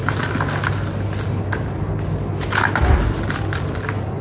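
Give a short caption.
Dry sand-cement clumps crumbled by hand, crunching and trickling into a plastic bucket, with scattered sharp crackles.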